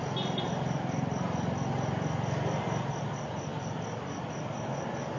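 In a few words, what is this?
cricket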